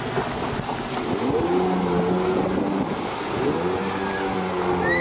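Jet ski engine running at speed, its pitch dropping and climbing back about one and a half seconds in and again near four seconds.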